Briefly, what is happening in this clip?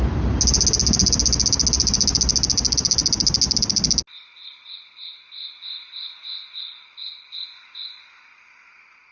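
Outdoor street ambience with low traffic noise.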